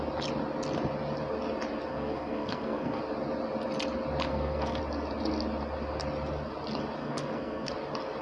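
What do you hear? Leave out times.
Close-up eating sounds of a person chewing a mouthful of rice and curry eaten by hand. Many small, irregular wet clicks and squishes from the mouth and fingers.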